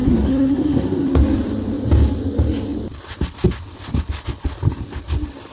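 A paratha frying in a flat pan: a steady hiss for about three seconds, then it drops off and a quick run of light taps and clicks follows as the spatula presses and turns the bread against the pan.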